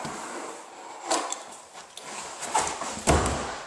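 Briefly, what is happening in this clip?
Sheet vinyl flooring being unrolled and moved about on a bare subfloor: rubbing and scraping of the vinyl, with several loud thumps at irregular intervals as the roll is handled and set down.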